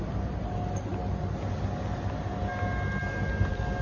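Outdoor lakeside ambience dominated by wind rumbling on the microphone, with a faint steady hum. About two-thirds in, a couple of higher steady tones join it.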